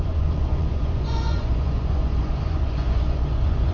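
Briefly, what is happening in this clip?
Diesel railcar's engine heard from inside the car.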